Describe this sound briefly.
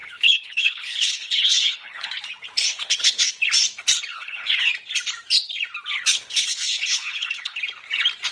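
A flock of budgerigars chattering and warbling without pause, thick with short chirps, clicks and sharp squawks.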